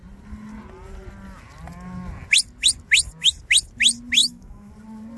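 Black cattle mooing, low and drawn out, several times. About halfway through, seven quick, sharp rising whistles in a row, a herder's whistle to the working dogs.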